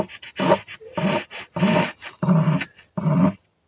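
White coloring pencil sketching on a black canvas: a run of short scratching strokes, about two or three a second, with brief gaps between them.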